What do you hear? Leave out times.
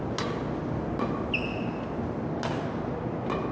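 Badminton rackets hitting shuttlecocks in a feeding drill.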